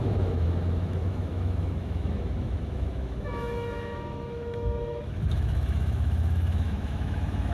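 Vehicle engine idling with a low steady hum, and about three and a half seconds in a vehicle horn gives one steady honk lasting nearly two seconds.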